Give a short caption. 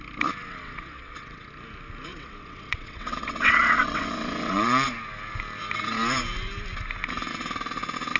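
Dirt bike engine revving hard and backing off again and again as it rides round a track, its pitch rising and falling in repeated sweeps, with wind noise and knocks on the helmet-mounted camera.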